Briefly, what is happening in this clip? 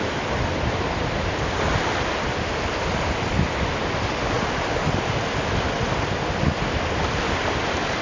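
Steady rush of wind and lake surf, with uneven low gusts of wind hitting the microphone.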